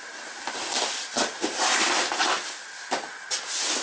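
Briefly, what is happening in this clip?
Scuffing and rustling of a person shifting his body and legs across a vinyl folding exercise mat.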